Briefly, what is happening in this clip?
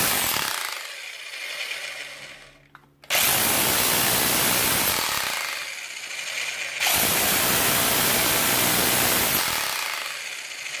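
Parkside PBH 1500 F6 SDS hammer drill in chisel-only mode with a flat chisel, hammering into a wall.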